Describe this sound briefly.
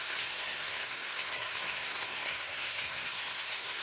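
Chopped onion, scallion and sweet peppers sizzling in olive oil in a nonstick pan as they are stirred: a steady frying hiss with fine crackles.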